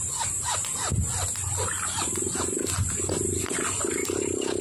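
A low, rapidly pulsing animal call that comes in about two seconds in and grows stronger, over a steady high insect buzz, with scattered sharp clicks.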